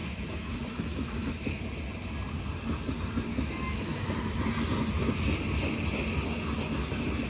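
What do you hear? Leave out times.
Freight train cars rolling past close by: a steady rumble of steel wheels on rail, with rapid clickety-clack of wheels running over the rail joints.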